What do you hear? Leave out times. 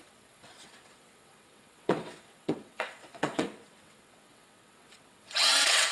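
DeWalt cordless brad nailer firing inch-and-a-half brads into a wooden box. Each shot is a short rising motor whir that ends in a sharp crack.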